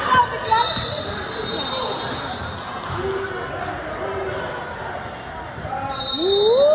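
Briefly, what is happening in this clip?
Basketball game in a gym hall.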